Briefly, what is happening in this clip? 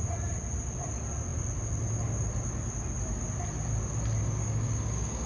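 Insects chirring steadily: one continuous high-pitched, slightly pulsing trill, with a low rumble underneath.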